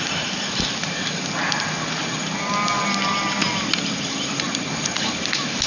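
A farm animal calls once, about two and a half seconds in, over a low steady background. Two sharp clicks near the end are the loudest sounds.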